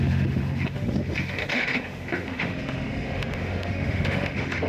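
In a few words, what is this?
electrofishing unit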